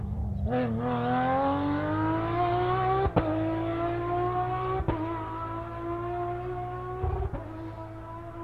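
Porsche 997 GT3's flat-six engine accelerating hard through the gears, its note swelling in about half a second in and climbing steadily. Upshifts at about four, just under five and about seven seconds in each give a sharp crack and a small drop in pitch before the climb resumes.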